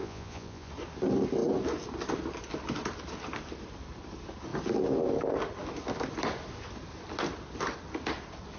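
Stretcher straps being pulled and readjusted on a roll-up rescue stretcher: two short spells of rustling and scraping of webbing and fabric, then a few sharp clicks near the end.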